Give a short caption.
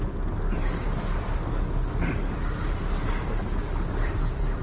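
Wind buffeting the microphone over the wash of choppy sea around a boat: a steady, unbroken rush with a strong low rumble.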